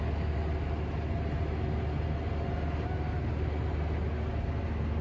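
Light single-engine airplane's engine and propeller droning steadily, heard inside the cabin.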